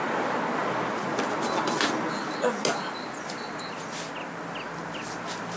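Two sharp knocks about a second apart: a large plastic chess piece being handled and set down on a roll-up chess mat, over a steady background hiss. Faint bird chirps near the end.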